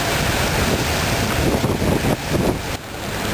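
Strong wind buffeting the microphone: a loud, steady rushing noise that eases a little near the end.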